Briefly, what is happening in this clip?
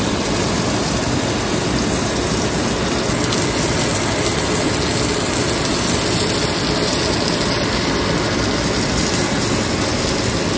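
Grouper fillets and spinach sizzling in butter in a frying pan.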